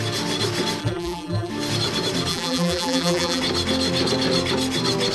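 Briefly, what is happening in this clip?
Chopsticks scraping fast against the bottom of a non-stick frying pan as beaten egg is scrambled for an omelette.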